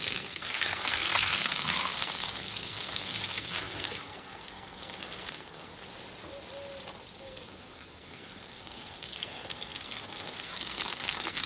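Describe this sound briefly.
Water spraying from a garden hose, a steady hiss as it splashes onto the soil of a wooden raised bed.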